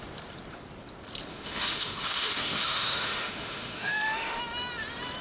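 Floodwater sloshing and splashing for a second or two, starting about a second in. About three and a half seconds in comes a high, wavering call with a clear pitch, lasting about two seconds.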